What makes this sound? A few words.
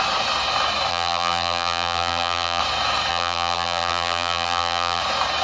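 treadmill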